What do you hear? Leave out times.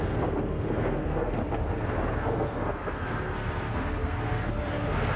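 Wind buffeting the microphone.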